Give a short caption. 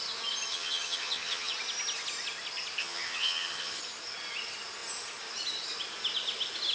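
Tropical forest ambience: many short, high chirps and rapid ticking trills from insects, over a faint steady hiss.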